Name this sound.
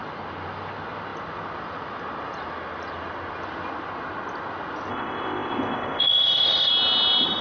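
buzzer tone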